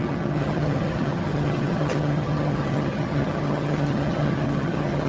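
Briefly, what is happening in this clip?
Steady cabin noise inside an Airbus A380-800 powered by Rolls-Royce Trent 900 engines: a rush of engine and airflow noise with a steady low hum and a few fainter steady higher tones.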